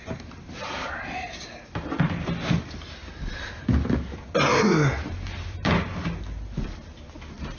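Clear plastic storage tubs and their lids being handled and stacked: a series of hollow plastic knocks and clacks, the loudest about four and a half seconds in.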